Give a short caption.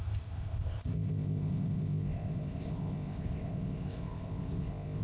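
Street traffic.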